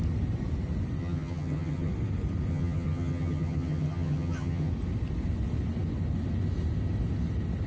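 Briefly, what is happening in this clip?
Airliner cabin noise on the landing approach: the engines and rushing airflow make a steady low rumble heard from a window seat.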